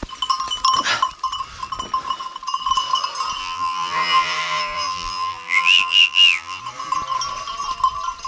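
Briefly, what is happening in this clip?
Sheep bleating a few times in a pen, mixed with short high-pitched whistling sounds.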